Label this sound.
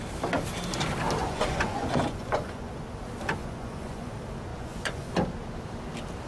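car hood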